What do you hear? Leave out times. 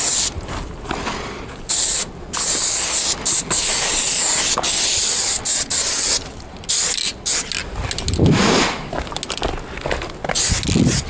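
Aerosol spray paint can spraying onto a rough wall: short hissing bursts.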